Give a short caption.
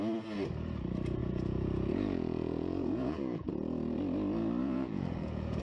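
Dirt bike engine revving up and down over and over as the bike is ridden on a rough woods track.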